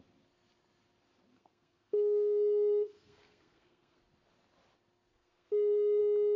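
Two loud beeps of an outgoing call's ringing tone, each a steady single pitch lasting just under a second, about two and a half seconds apart, while the call waits to be answered.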